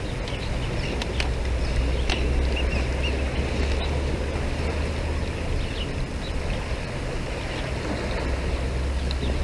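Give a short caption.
Light clicks and rattles of an aluminium camera tripod being extended and set up by hand.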